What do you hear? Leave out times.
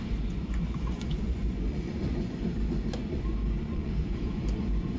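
Freight cars, covered hoppers and tank cars, rolling past: a steady heavy rumble of steel wheels on rail, with occasional sharp clicks.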